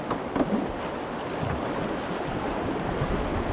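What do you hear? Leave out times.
River rapids rushing and splashing around a whitewater kayak, with the paddle blades dipping and pulling through the water. Gusty wind buffets the microphone.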